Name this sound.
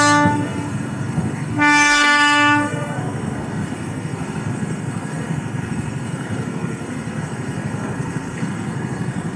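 locomotive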